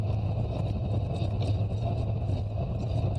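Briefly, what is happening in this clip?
Wind rushing over the microphone of a camera riding on a bicycle, with mountain-bike tyres rolling on asphalt, as a steady noise with a strong low rumble.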